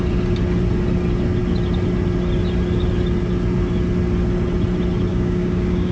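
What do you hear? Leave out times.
Car cruising at about 100 km/h, heard from inside the cabin: a steady drone of engine and road noise with a low hum.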